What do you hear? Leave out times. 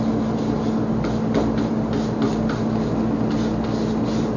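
Paintbrush stroking on a canvas panel: quick, scratchy strokes that come in clusters, over a steady low hum.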